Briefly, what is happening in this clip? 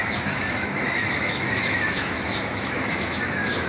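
Small birds chirping in the background, a string of short quick chirps and some thin gliding whistles, over a steady hiss.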